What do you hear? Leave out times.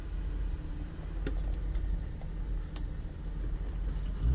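Lada rally car engine heard from inside the cabin.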